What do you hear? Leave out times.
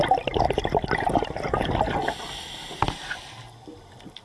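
Scuba regulator breathing underwater.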